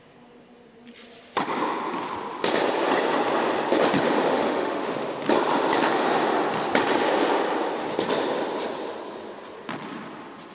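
Tennis ball hits in a rally on an indoor hard court: a serve about one and a half seconds in, then racket strikes and bounces roughly every second and a half, over a loud rushing noise that starts suddenly with the serve.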